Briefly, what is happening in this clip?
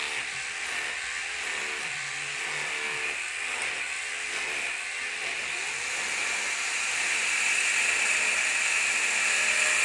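Power tools running on a construction job site, in short clips cut together, so the sound changes abruptly a few times; in one clip a tool's pitch falls as it winds down.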